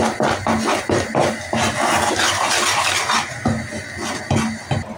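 Wooden spoon stirring and scraping foaming caramel syrup in a nonstick frying pan, with irregular knocks of the spoon against the pan over a steady hiss from the bubbling sugar. The stirring dies down about four and a half seconds in.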